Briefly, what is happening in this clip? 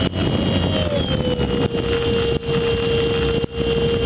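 Small motor of a homemade radio-controlled soda-bottle boat running with a steady whine over water and wind noise.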